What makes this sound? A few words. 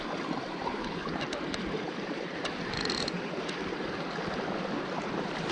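creek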